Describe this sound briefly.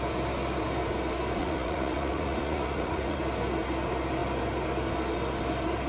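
Handheld gas blowtorch burning with a steady hiss while it heats seized bolts on the back of a motorcycle engine to free them.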